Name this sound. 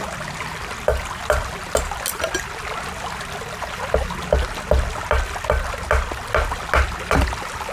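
wood chopping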